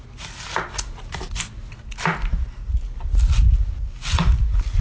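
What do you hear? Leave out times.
Chef's knife slicing through whole unpeeled red onions into thick rounds, the blade knocking on a plastic cutting board in irregular strokes.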